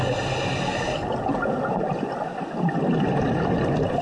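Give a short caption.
Scuba regulator breathing heard underwater.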